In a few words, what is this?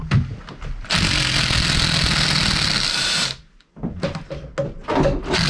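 power drill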